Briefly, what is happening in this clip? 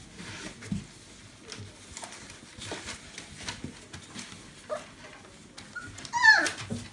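Entlebucher puppies whimpering and squeaking as they shuffle about on newspaper.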